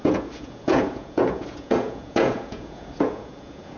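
A white marker tapping and dragging on a clear glass pane as words are written: about six short, sharp taps roughly half a second apart.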